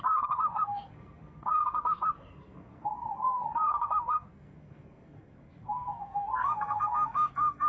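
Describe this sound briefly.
Zebra dove (perkutut) cooing in repeated phrases of quick, rolling staccato notes, with short pauses between phrases.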